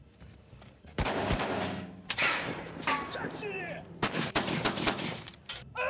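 Gunshots: single shots about a half and two seconds in, then a quick string of shots around three and a half to four and a half seconds in, each with a ringing tail. About five and a half seconds in, a loud steady high-pitched tone starts and holds.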